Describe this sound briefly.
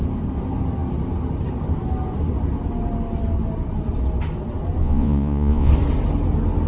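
Route bus engine heard from inside the passenger cabin, running under way with road rumble.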